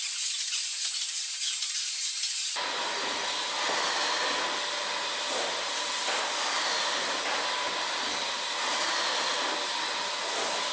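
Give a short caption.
The 1895 Worth Mackenzie triple-expansion steam engine running slowly under steam: a steady hiss of steam and machinery with faint knocks at regular intervals.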